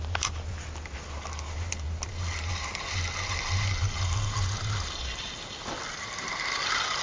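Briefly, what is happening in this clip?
Fishing rod and reel being worked.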